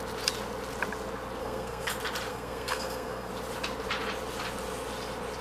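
A steady background hum, with a few soft rustles and taps as a sheet of drawing paper is picked up and handled.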